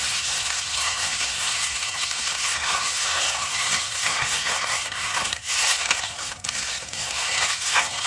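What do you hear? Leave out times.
Fingers scrubbing a shampoo-lathered scalp.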